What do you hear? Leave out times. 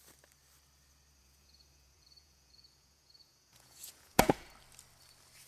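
Axe chopping wood: three hard, sharp blows.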